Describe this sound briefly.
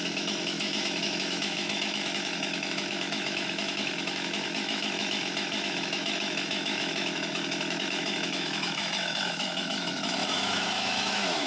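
Small petrol engine of a handheld cutting tool running steadily while clearing overgrown grass and shrubs.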